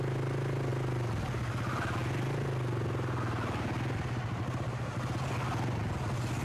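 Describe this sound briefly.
Honda Monkey 125's single-cylinder four-stroke engine running at a steady cruise, with wind rushing over the microphone.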